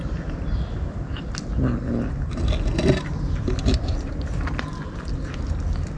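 Two kittens eating from a foil tray, with chewing and many small clicks and taps as they feed. A few short low calls come between about one and a half and three and a half seconds in.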